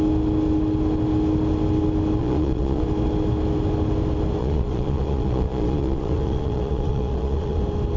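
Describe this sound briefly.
Onboard recording of a small RC model aircraft's electric motor and propeller whining steadily in flight.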